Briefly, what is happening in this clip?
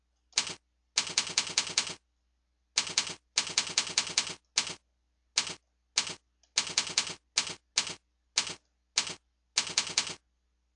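Typewriter-style keystroke sounds, one per typed character, coming singly and in quick runs with short pauses between.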